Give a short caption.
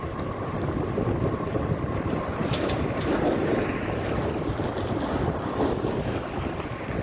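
Wind buffeting the microphone over the low rumble of a distant Union Pacific freight train approaching on the main line.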